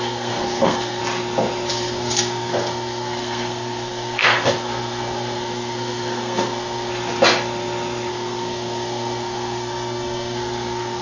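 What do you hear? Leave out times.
Steady electrical hum with a dozen or so scattered light clicks and taps of small tools and a container being handled.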